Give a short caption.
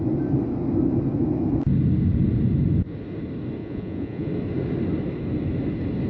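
Cabin noise of a twin-engined jet airliner in flight: the steady roar of the turbofan engines and airflow, with a faint steady high whine.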